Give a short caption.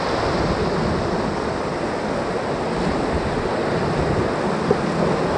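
Whitewater rapids rushing steadily around a paddle raft.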